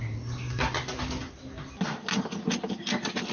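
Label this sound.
plastic handling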